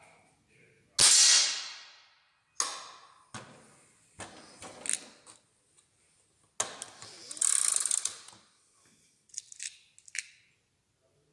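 An air rifle shot about a second in, ringing on briefly, then a second sharp crack and a run of small metallic clicks and clatter, with a louder rattling burst past the middle.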